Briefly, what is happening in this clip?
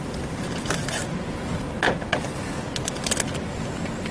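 Hands handling a Nikon D3 camera and a cleaning swab.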